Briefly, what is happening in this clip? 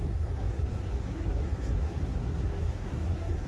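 Aquarium filter running: a steady low hum with a faint haze of water noise.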